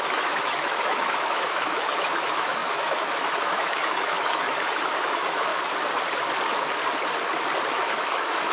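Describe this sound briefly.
A small rocky stream running over a low cascade of stones.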